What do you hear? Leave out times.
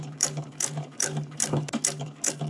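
Industrial sewing machine with a wheel presser foot stitching through leather: short stop-start runs of rapid needle strokes.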